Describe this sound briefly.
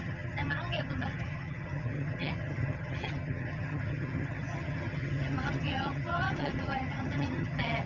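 Steady low drone of a car running on the road, heard from inside the cabin, with voices talking now and then over it.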